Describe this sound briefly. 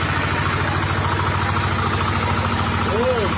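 Zubr walk-behind tractor engine running steadily under load, driving its rotary tiller through the soil.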